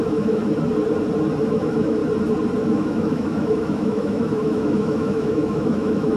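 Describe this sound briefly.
Steady, even room hum with no distinct events, the kind of constant background noise a running fan or air-conditioning unit leaves in a small room.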